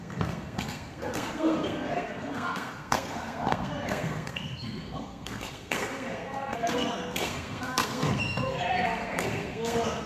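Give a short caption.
Badminton rackets striking shuttlecocks.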